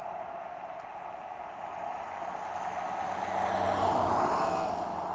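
A motor vehicle passing on the road. Its engine and tyre noise builds to a peak about three and a half seconds in and then eases off, over a steady rushing background noise.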